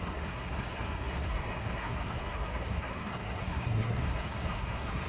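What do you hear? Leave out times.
A commercial gas wok burner running steadily under butter sizzling in a carbon-steel wok.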